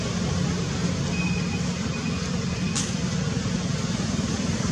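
Steady background rumble and hiss, with a faint thin high whistle that ends in a short sharp click about three seconds in.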